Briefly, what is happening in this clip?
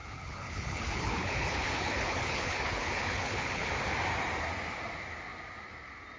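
A train passing at speed.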